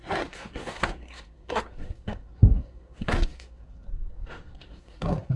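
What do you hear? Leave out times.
Stiff beeswax food wrap crinkling and crackling in irregular bursts as it is taken off a zucchini and folded.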